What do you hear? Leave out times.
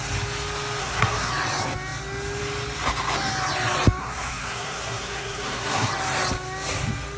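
Wet/dry shop vacuum running, its hose sucking water out of a flood-soaked car floor carpet. The motor whine shifts up and down in pitch as the nozzle is worked over the carpet, with a few sharp clicks along the way.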